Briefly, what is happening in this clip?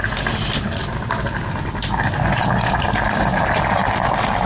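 Soup bubbling in a small steel cooking pot while a metal spoon stirs it, with scattered light clinks of the spoon against the pot.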